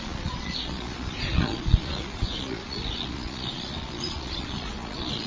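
Birds chirping repeatedly, fairly quiet, with two low thumps about one and a half seconds in.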